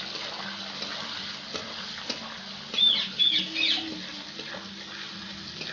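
Small whole boiled potatoes frying in hot oil in a wok, a steady sizzle, with a metal spatula stirring and clicking against the pan. About three seconds in, a few short high chirps are the loudest sounds.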